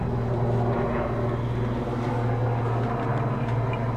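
A steady low mechanical hum with a rumble underneath, holding an even level throughout.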